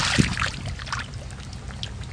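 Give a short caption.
Hands scooping and splashing in shallow muddy water, with bare feet squelching through the mud.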